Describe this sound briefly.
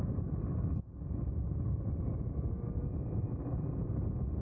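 Vortex Mini ROK 60cc two-stroke kart engine heard onboard at racing speed.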